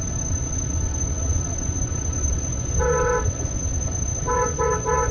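Car horn sounding a single steady note: one short toot about three seconds in, then three quick toots and a longer one near the end. Underneath is the low rumble of a car moving slowly.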